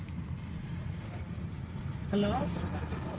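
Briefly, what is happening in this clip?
Steady low road and engine noise heard from inside the cabin of a Honda Elevate as it drives along a street.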